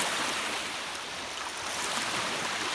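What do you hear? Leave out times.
Small sea waves lapping and breaking in the shallows of a sandy shore.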